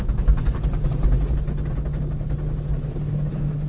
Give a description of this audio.
fahrt mit pkw durch autowaschanlage, soundmap nrw: social ambiences/ listen to the people - in & outdoor nearfield recordings